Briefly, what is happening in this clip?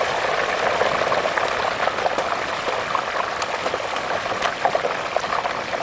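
Hot oil in a propane turkey fryer pot bubbling and crackling steadily as a whole turkey is lowered into it on its hook, the moisture in the bird boiling off.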